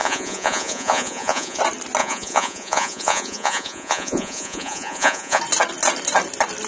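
Egg-topped eggplant frying in hot oil in a metal pan: a steady sizzle with many irregular crackling pops of spattering oil.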